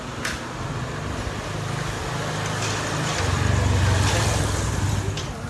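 A motor vehicle's engine passing along the street, its low hum building to its loudest about three and a half seconds in and then easing off.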